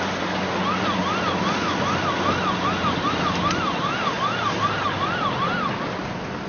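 Emergency-vehicle siren sweeping up and down about twice a second. It stops about six seconds in. Under it runs a steady hiss of wind and water with a low motor hum.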